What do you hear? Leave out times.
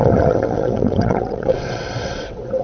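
Muffled underwater sound of a swimmer moving through a lake: water rushing and bubbling around the camera in long surges, broken by short lulls.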